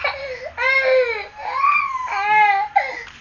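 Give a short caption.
Infant crying.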